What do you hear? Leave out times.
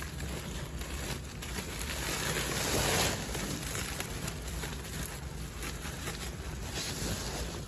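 White woven plastic sack rustling and crinkling as dry potting mix is scooped and poured from it into a large pot, the soil pattering down.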